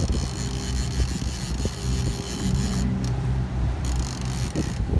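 Boat engine running steadily with a low hum, with wind noise and a few brief knocks.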